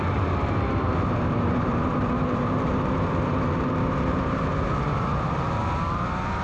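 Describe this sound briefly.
600 cc sportbike engine at speed on track. The revs fall as the rider brakes and shifts down, hold low.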